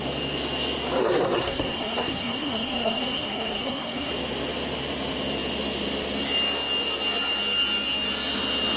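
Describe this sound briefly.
Table saw switched on and running steadily, its blade trimming a thin strip off the edge of a plywood crosscut sled as the sled is pushed through. The trim cut is to check the sled's fence for square.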